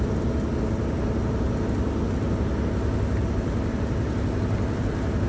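Volvo VNL860 semi-truck with its D13 diesel driving, heard from inside the cab: a steady low drone of engine and road noise.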